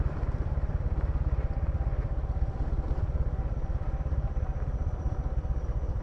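Three-wheeled motorcycle's engine running steadily on the move, a low rumble with a fast, even pulse.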